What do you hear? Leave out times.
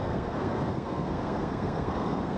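Paramotor engine and propeller running steadily in flight, mixed with heavy wind rushing over the microphone.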